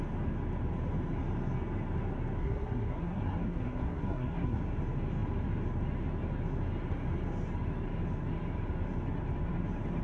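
Steady road and engine noise of a car heard from inside the cabin while driving.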